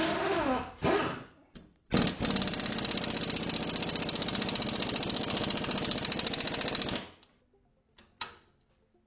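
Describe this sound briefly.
Impact wrench removing the rear shock absorber nuts: a string of short trigger bursts.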